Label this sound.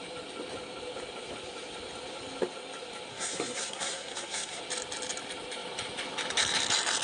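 model train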